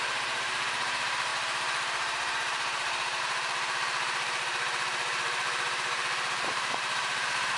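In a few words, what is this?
motorcycle engine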